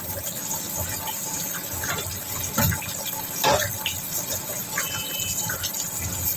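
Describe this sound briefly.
Chicken and vegetable soup bubbling faintly in a saucepan, with a metal ladle knocking a few sharp times against the pot as it is stirred.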